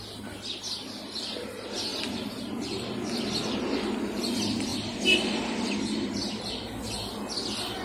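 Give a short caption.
Small birds chirping in quick, repeated short calls over a steady background of outdoor noise.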